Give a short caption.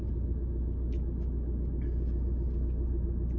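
Steady low rumble of a car running while parked, heard inside its cabin, with a few faint small clicks of food being handled.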